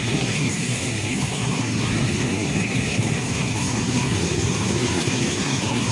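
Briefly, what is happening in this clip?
A diesel-electric locomotive hauling a passenger express passes close by.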